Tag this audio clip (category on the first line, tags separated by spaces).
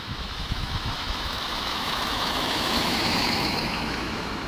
Sound effects > Vehicles
vehicle automobile car